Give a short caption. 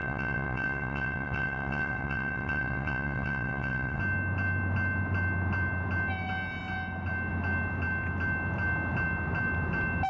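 A passing vehicle and road noise.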